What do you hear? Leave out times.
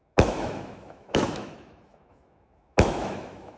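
Bright Star 'Traffic Jam' BS8041 500-gram fireworks cake firing shot after shot.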